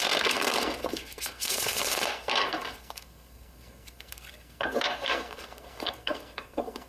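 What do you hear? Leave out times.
A deck of tarot cards being shuffled by hand.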